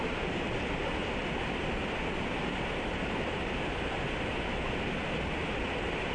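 Creek water rushing, a steady, even hiss with no rhythm.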